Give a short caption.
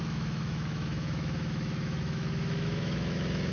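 Wag-Aero Wag-a-Bond light plane's piston engine and propeller running at low taxiing power. The engine note rises and falls as the throttle is worked.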